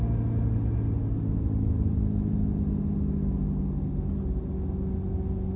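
6.7 Cummins diesel engine running with the Turbonator Hybrid VGT turbo's exhaust brake engaged, heard from inside the cab. Its note drifts slowly lower as the engine is held back.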